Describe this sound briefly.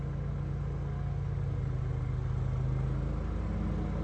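Lawn mower engine running steadily, slowly growing louder, with its pitch shifting slightly a couple of times.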